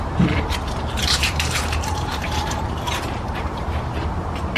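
Pringles potato chips being bitten and chewed, with irregular crisp crunches and crackles.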